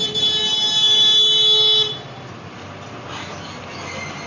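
Vehicle horn sounding one long blast of about two seconds, followed by running engine and road noise.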